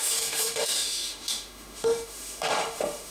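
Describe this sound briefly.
Utensils clinking against a mixing bowl as muffin batter is combined and whisked.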